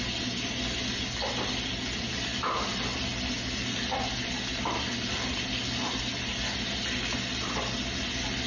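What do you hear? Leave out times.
Bathroom faucet running steadily into the sink while hands are scrubbed together under it during handwashing, with a few brief sharp sounds scattered through.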